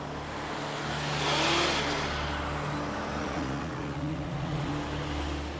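Road traffic: a car drives past close by, swelling to its loudest about a second and a half to two seconds in and then fading away, over a steady low hum.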